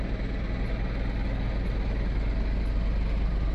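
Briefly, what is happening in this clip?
Delivery lorry's diesel engine running with a steady low rumble, growing louder as the lorry is approached and passed close by.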